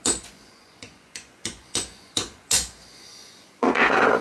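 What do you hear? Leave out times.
Hammer tapping a punch against a Carcano rifle bolt clamped in a vise, trying to drive out its stuck extractor: about a dozen sharp metallic taps in quick little groups.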